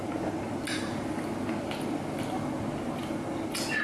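A person sipping soup from a metal spoon: a few small clicks and a short slurp near the end, over a steady low hum.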